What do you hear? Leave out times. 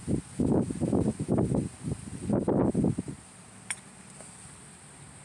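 Outdoor ambience with a steady high-pitched insect drone.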